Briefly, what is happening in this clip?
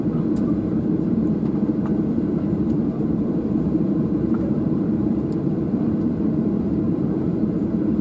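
Steady cabin drone of a Boeing 737-700's CFM56-7B engines at idle thrust while the airliner taxis, heard from a seat over the wing.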